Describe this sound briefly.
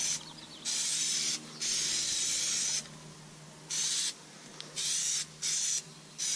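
Aerosol can of Plasti Dip spraying in repeated short hissing bursts with brief pauses between them, laying down the third coat of rubber coating.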